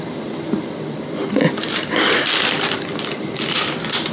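Brown paper envelope crinkling and rustling under a cat's paws: a few short rustles, the loudest about one and two seconds in.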